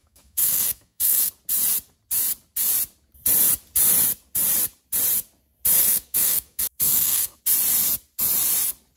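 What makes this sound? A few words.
spray gun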